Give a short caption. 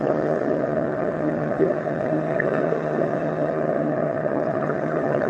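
Steady muffled underwater rumble and hiss picked up by a camera held under water in a pool.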